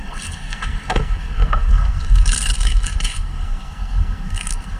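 Shallow water sloshing and splashing over a steady low rumble, with scattered small clicks and one louder splash about two and a half seconds in.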